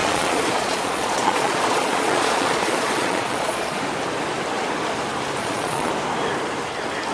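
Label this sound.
waves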